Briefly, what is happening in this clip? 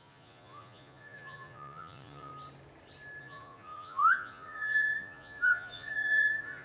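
Pied butcherbird singing in clear, pure whistled notes. A quieter run of short notes comes first.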